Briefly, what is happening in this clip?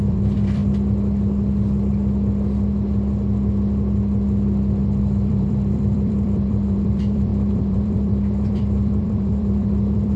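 Caterpillar C13 ACERT diesel engine of a NABI 40-foot suburban transit bus running at a steady pitch, heard from on board.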